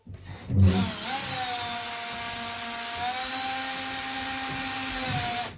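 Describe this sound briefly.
Cordless drill running in two long runs as it bores through a timber batten into a stud wall.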